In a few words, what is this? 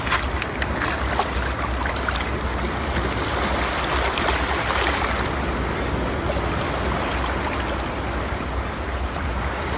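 ocean waves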